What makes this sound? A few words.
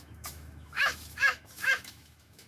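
animal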